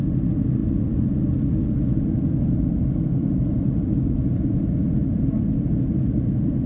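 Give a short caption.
Steady low rumble inside the passenger cabin of a Boeing 767-300: engine and airflow noise, even and unchanging throughout.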